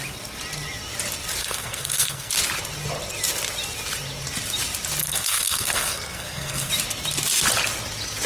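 Cattail and reed stems rustling and crackling in a few short bursts as a person moves and works among them at the water's edge, the loudest about two-thirds of the way in.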